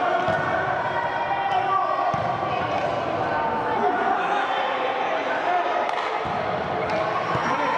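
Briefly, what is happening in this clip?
Echoing hall noise of a kids' indoor futsal game: spectators and players shouting, with the ball repeatedly thumping off feet and the hard floor.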